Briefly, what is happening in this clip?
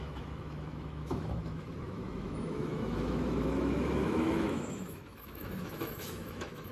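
Peterbilt 320 automated side-loader garbage truck.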